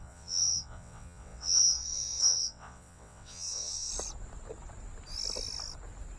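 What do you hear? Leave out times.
Oriental magpie-robin nestlings begging as a parent feeds them at the nest.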